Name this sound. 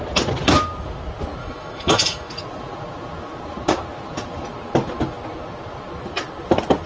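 bumper clips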